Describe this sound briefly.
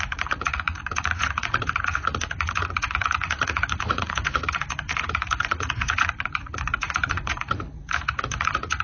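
Fast two-handed typing on a stock CIDOO ABM084 mechanical keyboard with prelubed Flamingo switches, not tape-modded: a dense run of key clacks that sounds like marbles dropping on a desk.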